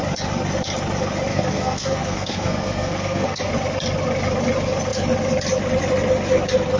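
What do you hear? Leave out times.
A farm tractor's diesel engine runs at a steady speed, driving the tubewell pump through its rear PTO shaft. It makes a continuous hum with small irregular clicks over it.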